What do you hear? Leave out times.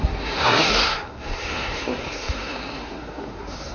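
Pen on an interactive display board: short taps and scratchy strokes as lines and a letter are drawn.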